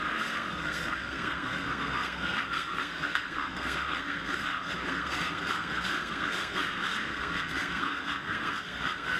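Several dirt bike engines running steadily on the motocross starting line, including the rider's own Kawasaki KX250F 250 cc four-stroke single, heard from a helmet-mounted camera.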